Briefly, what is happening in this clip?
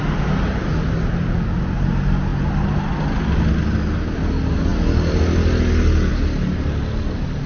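Street traffic: cars driving past on a city street with a steady low rumble.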